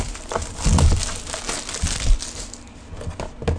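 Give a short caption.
Plastic shrink-wrap and packaging crinkling and tearing as a sealed cardboard box is unwrapped and opened, with sharp snaps and clicks throughout.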